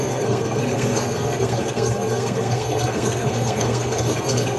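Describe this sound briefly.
A steady low hum with room noise, unchanging throughout.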